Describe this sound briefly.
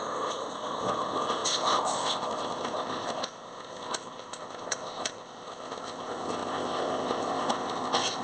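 Dishes washed by hand in a stainless steel sink: water running and splashing, with frequent clinks and knocks of dishes and cutlery. The water drops out briefly a few times.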